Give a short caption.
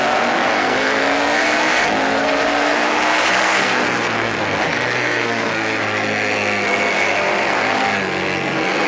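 Manx Norton single-cylinder racing engine at full race revs, the pitch climbing steeply again and again and breaking off as it is shifted and slowed for corners, over a constant rush of wind and road noise.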